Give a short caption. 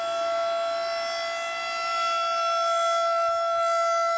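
Federal Signal 2001 DC rotating outdoor warning siren sounding a steady, unchanging tone at full pitch. Its loudness swells and dips slightly as the horn turns toward and away.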